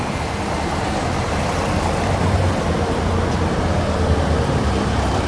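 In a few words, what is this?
car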